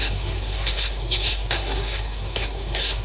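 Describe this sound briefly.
Sliced shallots frying in hot oil in a wok: a steady sizzle, with a metal spatula scraping and tapping against the wok at irregular moments as they are stirred.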